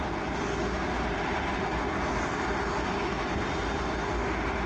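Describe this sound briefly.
Twin turbofan engines of a SriLankan Airlines jet airliner running steadily at low power as it taxis, a continuous jet engine noise.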